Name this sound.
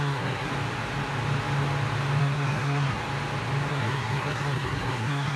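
background noise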